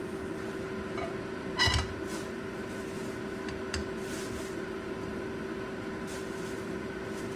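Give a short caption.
Wooden spatula and wok clinking and scraping as stir-fried squid is scooped out onto a plate: a handful of separate clanks.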